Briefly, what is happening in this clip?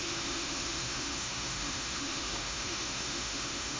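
Pieces of dough deep-frying in hot oil in a stainless steel pot, a steady sizzle.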